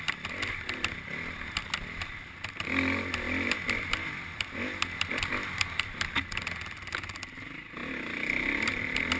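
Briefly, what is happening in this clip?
KTM 350 XC-F dirt bike's single-cylinder four-stroke engine revving up and down under hard riding.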